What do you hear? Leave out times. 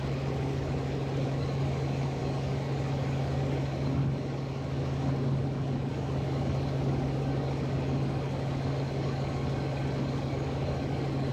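Light helicopter in steady cruise flight, heard from inside the cockpit: a constant low hum from the rotor and engine over an even rushing noise.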